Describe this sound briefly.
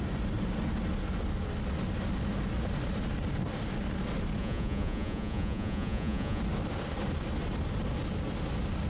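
1965 Chevrolet Impala SS with a 396 cubic-inch V8 driving past at speed.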